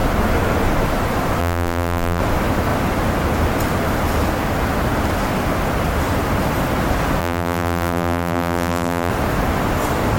Garrison, NY, USA - Under the Route 9D Bridge
Sounds of traffic under the Route 9D bridge.